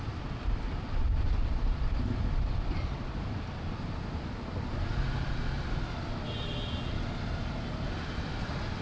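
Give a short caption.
Jeepney engine and road noise heard from aboard the moving vehicle: a steady low rumble.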